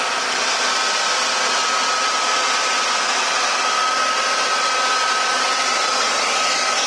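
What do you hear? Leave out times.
Hair dryer blowing steadily: a loud rush of air with a steady high whine from its motor.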